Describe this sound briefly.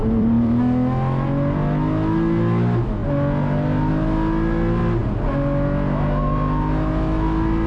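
Racing Nissan Fairlady Z (S30) with a 3.1 L L28 straight-six on Solex carburettors and an 80 mm exhaust, heard from inside the cabin at race pace. The engine's pitch climbs and drops several times as it accelerates, shifts gears and lifts for corners.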